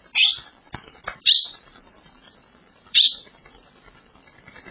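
Barn swallow nestlings giving short, high chirps from the nest: three separate calls over about three seconds, with a couple of faint ticks between the first two.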